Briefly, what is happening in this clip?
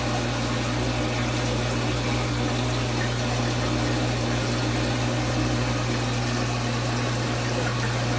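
Water rushing steadily into a large aquarium during a water change, over a constant low hum.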